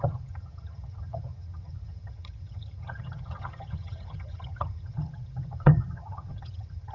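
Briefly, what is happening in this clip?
Kayak paddling: water churning and splashing around the paddle and hull, with several sharp knocks.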